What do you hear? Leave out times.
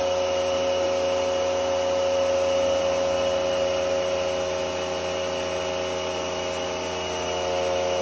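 The pump of a handpan hydroforming rig running steadily as it presses water against the steel shell: a continuous machine hum made of several held tones.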